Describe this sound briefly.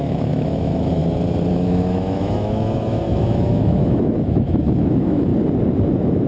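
Racing kart engines running hard on track, heard from onboard. Their pitch rises and falls again and again as the karts accelerate out of corners and back off into them.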